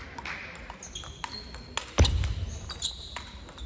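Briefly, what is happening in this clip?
Large-ball table tennis rally: the 44 mm ball clicking sharply off the bats and table, irregular and fast, with more clicks from nearby tables, echoing in a sports hall.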